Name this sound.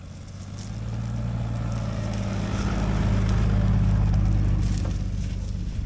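car engine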